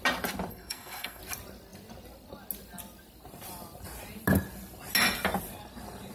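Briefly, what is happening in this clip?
Metal spoon and spatula clinking and scraping against a Cuisinart nonstick skillet.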